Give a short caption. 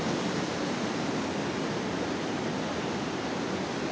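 Steady, unbroken rush of water pouring over a curved stone dam from a lake: an artificial waterfall heard close by.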